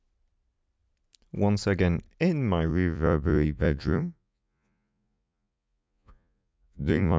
Speech > Solo speech
250728 Rode NT5 with pop filter speech test
Subject : Testing 3 microphones in my reverbery room (Sennheiser MKE-600, NT5 cardioid and omni capsule). At night with my house-mate sleeping and maybe a little ill so my voice isn't probably in it's best shape but tada. Date YMD : 2025 July 28 Location : Albi France. Rode NT5 Cardioid with a pop filter infront Weather : Processing : Trimmed and normalised in Audacity. Notes : Speaking in a corner, into a clothes closet (to minimise the reverb by absorbing it with the clothes and shield it from the room via the doors.).
microphone-test, hardware-testing, NT5, Male, pop-filter, voice, NT5-c, gear-testing, Rode, Cardioid, test